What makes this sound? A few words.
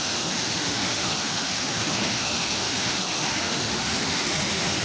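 rainstorm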